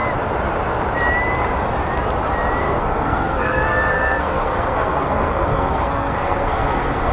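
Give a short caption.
Birds calling in the background.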